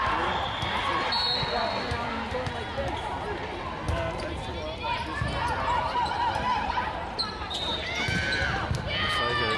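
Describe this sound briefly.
Indoor volleyball rally in a large, echoing hall: the ball being struck amid players' calls.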